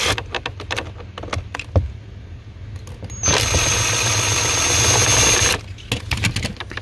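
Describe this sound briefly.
Cordless drill driving a self-tapping screw into a car's plastic lower dash panel.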